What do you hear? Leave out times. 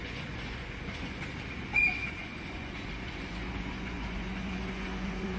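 Steam-hauled vintage passenger train rolling past, its wheels running steadily on the rails.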